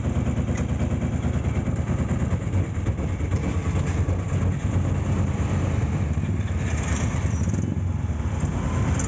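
Auto-rickshaw engine running with a loud, rapid, steady pulse, heard from inside the cabin, along with the engines of the motorcycles around it in traffic.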